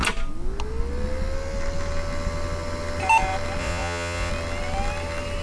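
A couple of clicks, then a motor whine that rises in pitch for about a second and holds steady over a low rumble, with a short beep near the middle.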